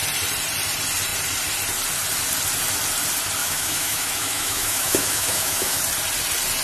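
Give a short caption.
Potato chunks frying in a thick spiced tomato-onion masala in a kadai, sizzling steadily while a spatula stirs, scraping and tapping against the pan.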